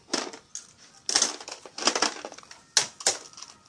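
Rustling and clattering of small puzzle pieces being handled and gathered up, in a run of short, irregular scratchy bursts.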